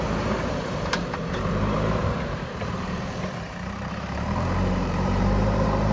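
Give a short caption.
JCB 3DX backhoe loader's diesel engine running under load as the machine drives and pushes soil with its front bucket.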